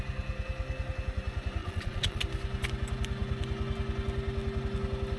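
Honda Click 125i scooter's single-cylinder engine idling with a rapid, even putter, a few light rattles around the middle.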